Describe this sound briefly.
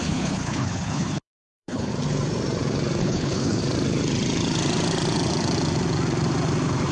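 A motor vehicle engine running steadily, with a low steady hum under a broad outdoor hiss.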